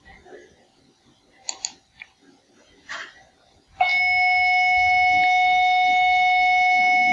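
School bell ringing: one loud, steady, unbroken tone that starts about four seconds in and keeps going. Before it, a few faint mouse clicks.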